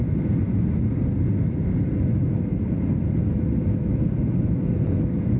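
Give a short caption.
Airliner cabin noise on the descent to land: the steady rush of engines and airflow, with a faint steady hum held through it.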